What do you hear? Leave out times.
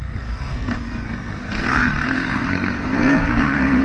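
A vehicle engine revving up and down over and over.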